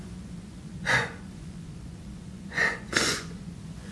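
A man's short, sharp breaths close to the microphone: one about a second in and two in quick succession near three seconds, over a faint steady low hum.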